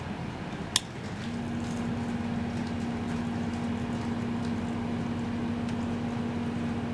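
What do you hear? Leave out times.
Small circulation pump pushing water through tubes into a tank, a steady gurgling flow.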